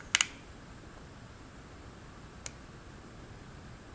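Small sharp clicks from hand work with a soldering gun and wire on metal battery tabs: a quick double click, then a single lighter click about two seconds later, against quiet room tone.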